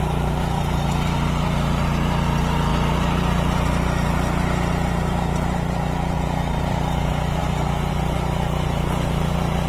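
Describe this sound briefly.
A 7 hp centre-rotary power weeder's engine runs steadily under load as its rotary tines till the soil.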